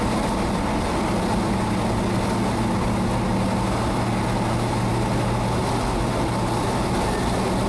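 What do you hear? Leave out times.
Steady engine and road noise heard inside a vehicle cabin while driving at highway speed.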